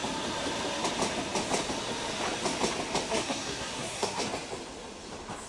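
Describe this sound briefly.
Sydney Trains Waratah A-set electric train departing, its traction motors whining and rising steadily in pitch as it gathers speed.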